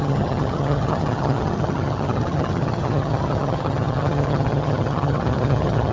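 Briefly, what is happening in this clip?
Stone crusher running steadily with a heavy mechanical rumble as rock is crushed.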